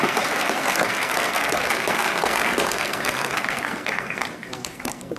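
Audience applauding, the clapping thinning out and dying away over the last second or two.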